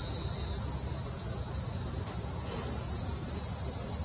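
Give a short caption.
A steady, high-pitched chorus of insects.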